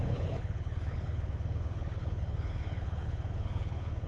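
Motorcycle engine running steadily at road speed, picked up by a bike-mounted microphone along with wind and road noise.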